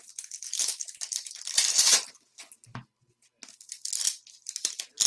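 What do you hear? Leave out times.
Trading card pack wrappers being torn open and crinkled by hand. The crackling comes in several bursts, with a couple of soft knocks in between.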